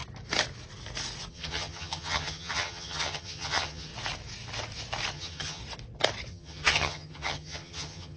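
Paper banknotes, a stack of one-dollar bills, rustling faintly as they are handled and squared up, with many short, irregular crisp snaps and crinkles.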